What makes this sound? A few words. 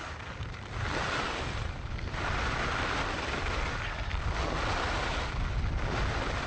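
skis and wind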